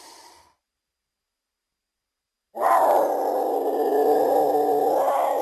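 Mountain lion (cougar) calling: a faint breathy sound at the start, then one loud call that breaks in about two and a half seconds in, lasts about three seconds and trails off near the end.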